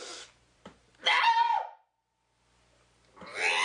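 A man's strained vocal effort while hanging one-armed from a pull-up bar. There is a short breathy grunt at the start, a strained groan about a second in, and then, near the end, a loud, long, high-pitched straining scream that holds one pitch.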